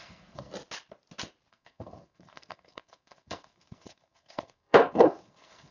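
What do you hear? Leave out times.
Cardboard shipping box being opened and handled by gloved hands: scattered rustles, scrapes and light taps of the flaps and of plastic-wrapped papers.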